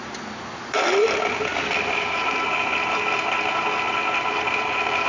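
Explosion-proof electric valve actuator on a butterfly valve starting up with a sudden clunk about a second in, then its motor running with a steady hum as it turns the valve disc.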